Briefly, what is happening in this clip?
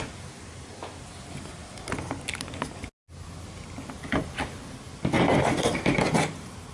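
Folded cardstock parts of an origami combination lock rubbing and scraping as they are handled.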